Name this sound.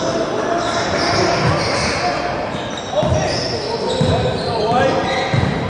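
basketball game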